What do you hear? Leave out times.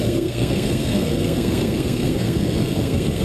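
Wind buffeting a moving camera's microphone at descending speed.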